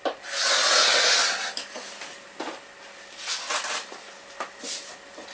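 A rotary cutter, an acrylic quilting ruler and fabric handled on a cutting mat. About half a second in there is a loud scraping slide lasting about a second, followed by scattered light taps and fabric rustles.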